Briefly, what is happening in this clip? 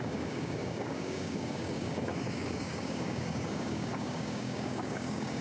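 Steady rush of wind and road noise from riding along a city road in traffic, with engine rumble underneath.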